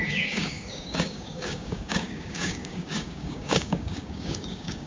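Wood being drawn against a bushcraft knife blade wedged in a green stick, shaving off strips: a dozen or so short, quiet scraping cuts, irregularly spaced. A bird calls briefly at the start.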